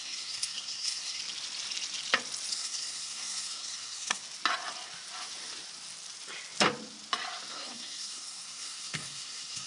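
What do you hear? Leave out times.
Plant-based burger patties sizzling in a frying pan, a steady hiss with scattered knocks and clicks.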